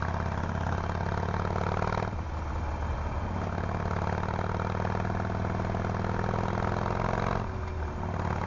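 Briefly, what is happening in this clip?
Harley-Davidson Sportster 1200 Forty-Eight's air-cooled V-twin engine running on the move, through a flap-valve exhaust. Its note changes several times as the rider works the throttle.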